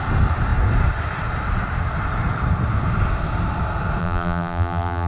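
Bombardier Challenger 600-series business jet taxiing, its twin rear-mounted turbofans running steadily at low taxi power with a low rumble and a whine.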